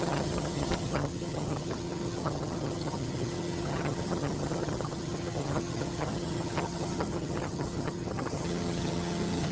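Motorboat engine running steadily underway, with irregular knocks of the hull on the chop and wind on the microphone. The engine note shifts slightly about nine seconds in.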